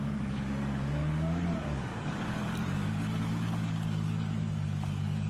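A modified Datsun Z's engine as the car rolls slowly away: its note rises gently for about two seconds, drops off, then settles into a steady, even idle.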